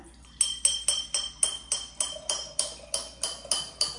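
A glass jar being tapped over and over with a chopstick, about four taps a second, each tap ringing with a high bell-like tone. Water is being poured into it to bring its pitch down, tuning it as a water-xylophone note toward E.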